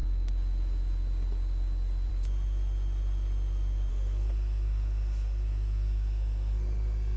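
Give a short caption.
Steady low electrical hum, like mains hum picked up by the recording, with faint thin tones above it.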